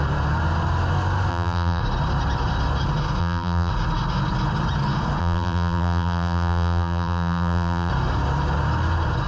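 Dirt-track stock car engine running hard at racing speed, heard from inside the cockpit, its note rising and falling through the corners.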